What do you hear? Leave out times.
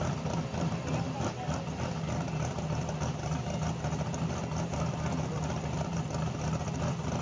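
Car engine idling steadily at a drag strip lane, a loud even running sound with no revving.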